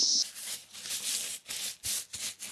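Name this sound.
dry straw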